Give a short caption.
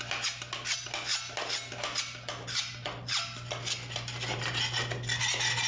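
Metal putty knife scraping old silicone sealant off a shower's wall-to-floor joint: the blade grates over the concrete in rapid, repeated scratchy strokes.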